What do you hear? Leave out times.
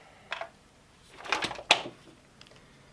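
Handling noise as a rubber full-face gas mask is pulled off and put down: a few separate sharp clicks and knocks.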